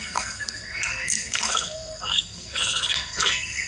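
Steady high-pitched insect drone, with scattered sharp clicks and short squeaky chirps over it and one faint brief call about two seconds in.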